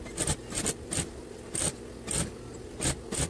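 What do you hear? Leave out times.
Juki industrial sewing machine running.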